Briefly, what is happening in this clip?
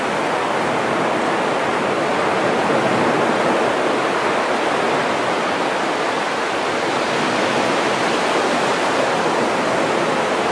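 Waves breaking on a sandy beach: a steady wash of surf that swells slightly in loudness now and then.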